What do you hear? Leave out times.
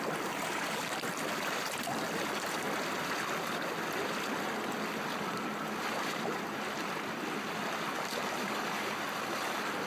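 Kayak paddle strokes splashing and lake water lapping.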